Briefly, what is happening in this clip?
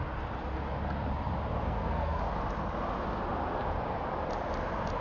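Road traffic noise.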